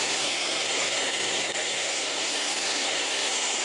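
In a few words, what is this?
hair dryer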